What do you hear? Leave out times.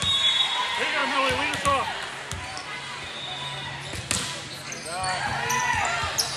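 Volleyball gym ambience: players and spectators shouting and cheering, with a volleyball being hit and bounced on the court. Short high referee whistle blasts sound several times.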